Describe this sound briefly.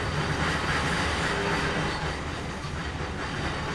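JR East E721-500 series electric train heard from inside the car while running.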